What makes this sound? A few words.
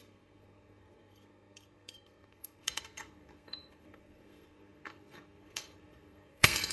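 hammer on anvil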